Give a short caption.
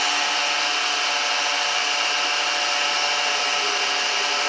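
Milling machine running steadily as an end mill cuts a small brass part and the sacrificial block beside it: an even hiss with several held tones that does not change throughout.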